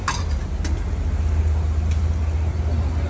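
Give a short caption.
Metal spatula clicking and scraping against a large flat iron griddle (tawa) while spreading egg mixture.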